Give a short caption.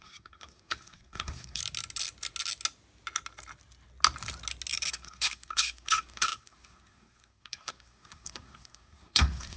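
Ratchet wrench with a socket clicking in several short bursts with pauses between them, as the clutch-cover bolts of a small ATV engine are loosened and spun out. Light metallic clinks of the tool and bolts are mixed in.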